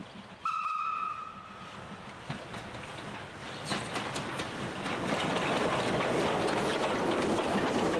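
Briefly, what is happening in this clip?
Steam train hauled by the 140C38, a 2-8-0 steam locomotive.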